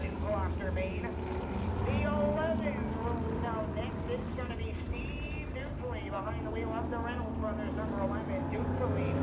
Hudson Speedway - Supermodified Heat Races
Heat Races for the SMAC 350 Supermodifieds